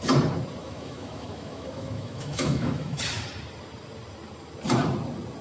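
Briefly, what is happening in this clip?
A cereal bar cutting machine running.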